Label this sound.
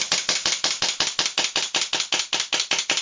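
airsoft pistol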